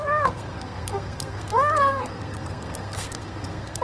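A two-month-old kitten mewing twice, each a short high call that rises and falls, about a second and a half apart, with faint clicks in between.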